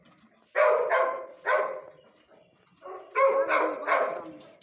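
A dog barking in two short runs of about three barks each, one about a second in and another past the middle.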